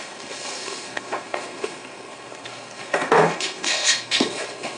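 A few sharp knocks and clatters on a hard floor, the loudest about three seconds in with smaller ones after it: a cat running and pouncing on a laminate wood floor while playing with a string toy.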